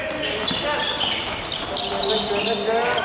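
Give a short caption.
Live basketball game sound in a large gymnasium: several voices shouting and calling continuously from players and the bench, with the ball bouncing on the hardwood floor now and then.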